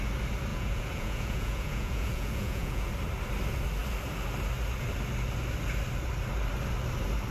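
Supercharged Corvette Grand Sport running at a steady speed: a loud, even drone of engine, exhaust and road noise, with no change in revs.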